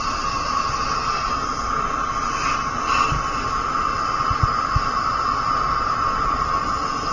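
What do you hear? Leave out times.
Dental suction running with a steady hiss-like whir.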